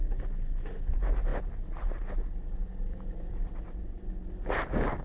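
Handling noise as a phone camera is moved about inside a car, over a low steady rumble, with a few sharp knocks about four and a half seconds in.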